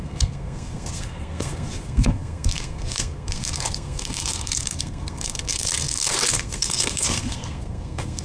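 Foil wrapper of a trading-card pack being torn open and crinkled, the crackle building from about halfway through and loudest near the end. A few knocks come before it, the strongest about two seconds in.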